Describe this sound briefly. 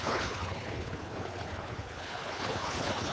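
Small Gulf of Mexico waves washing up a sandy shore.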